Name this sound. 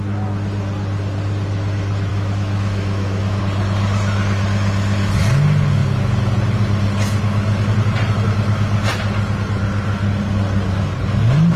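car engine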